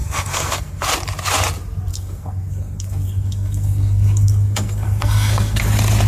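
Chewing crunchy fried chicken close to the microphone: irregular crunches and wet mouth clicks. Under it, a steady low hum grows louder toward the end.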